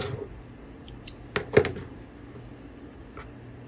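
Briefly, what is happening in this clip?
Fabric being handled on a tabletop.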